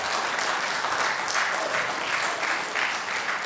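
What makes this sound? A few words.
applause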